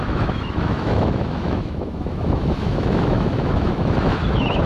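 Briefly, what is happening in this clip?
Wind rushing over the microphone of a camera skiing downhill, mixed with the hiss and scrape of skis sliding on packed snow, swelling and easing with each turn.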